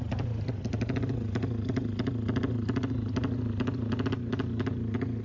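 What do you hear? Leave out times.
Tuned racing motorcycle engine running at a steady speed, its exhaust note holding roughly level.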